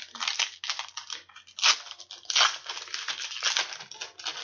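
Wrapper of a 2004 Bowman baseball card pack being torn open and crinkled in the hands: irregular crackling rustles, loudest about two seconds in.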